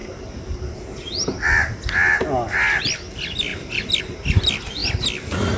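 A crow cawing three times in quick succession about two seconds in. Small birds give rapid, high chirps through the second half.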